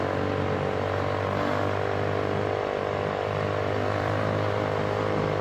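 Motor vehicle engine running steadily at speed, under a constant rush of road and wind noise.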